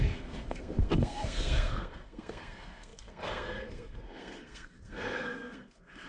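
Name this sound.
breathing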